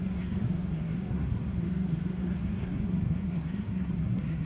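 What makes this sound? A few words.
boat engine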